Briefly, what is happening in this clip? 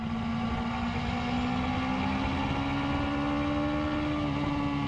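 BMW S1000RR's inline-four engine heard from the rider's seat.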